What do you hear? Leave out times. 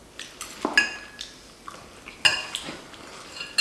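A metal fork clinking and scraping against a ceramic bowl in a few separate sharp clicks, mixed with close-up eating noises.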